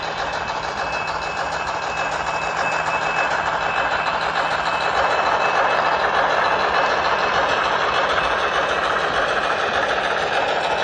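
Model freight train running on layout track: the 2-8-2 steam locomotive and its cars make a steady rolling, motor-and-wheel noise with a thin steady whine. The noise grows a little louder partway through, and a faint rising whine comes in near the end.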